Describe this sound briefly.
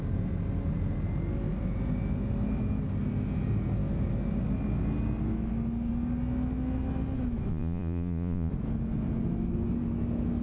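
Kawasaki Ninja 300 SE's parallel-twin engine pulling under way.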